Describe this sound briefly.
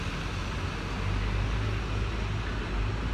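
Steady city street noise: a low rumble of road traffic with a hiss of general outdoor noise over it.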